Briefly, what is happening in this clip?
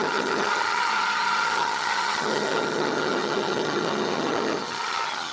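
CNC router spindle running with a steady high whine as its bit trims a thermoformed plastic part.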